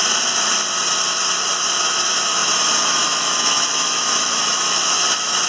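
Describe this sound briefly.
TimberKing 2000 band sawmill's engine and hydraulics running steadily, with a slightly wavering whine over the engine noise, as the hydraulic levers are worked to turn the pine cant over.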